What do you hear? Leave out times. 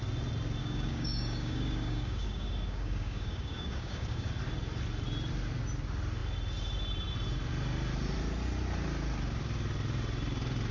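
Royal Enfield Himalayan's single-cylinder engine running at low speed in congested road traffic, with other vehicles' horns tooting again and again over the steady rumble.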